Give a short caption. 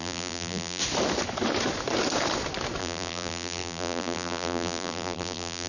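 Irregular bursts of rustling and crinkling as dry leaves, bedding and plastic bags are handled and spread into a chicken run.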